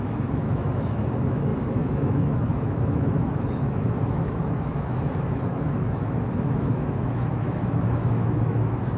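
Steady low outdoor rumble, like distant traffic, with a few faint ticks about a second in.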